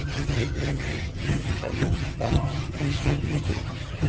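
A whiteboard being wiped clean with a duster in rapid back-and-forth rubbing strokes, with a few dull low thumps from about one and a half seconds in.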